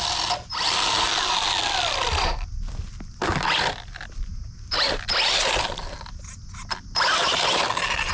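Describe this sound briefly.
1/16-scale HBX 16889A Pro RC truck's brushless electric motor and geartrain whining in repeated short throttle bursts, with brief pauses between them.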